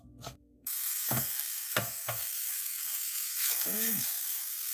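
Sliced mushrooms sizzling in olive oil in a nonstick sauté pan as they brown, starting abruptly about a second in. A wooden spatula stirs them, knocking and scraping against the pan a few times.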